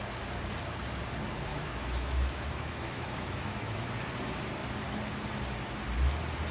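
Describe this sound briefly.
Steady splashing and trickling of aquarium water, sounding like light rain, with small drips and pops and a low hum underneath.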